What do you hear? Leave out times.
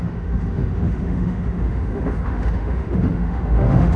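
Keio 8000 series electric train running, heard from behind the driver's cab: a steady mix of motor and wheel-on-rail noise.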